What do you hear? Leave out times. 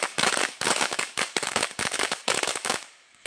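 Ground fountain firework spraying sparks, crackling in a dense rapid string of sharp pops over a faint hiss.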